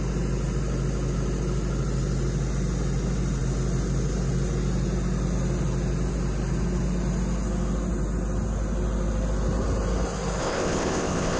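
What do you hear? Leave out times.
Diesel engine of an Ingersoll Rand XP375 towable air compressor running steadily at idle.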